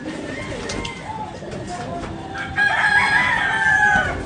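A rooster crows once, a single long call of about a second and a half starting nearly three seconds in, dropping in pitch as it ends.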